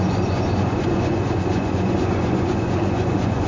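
A hand scratching and rubbing a dog's thick fur: a soft, steady rustle, over a faint steady high whine.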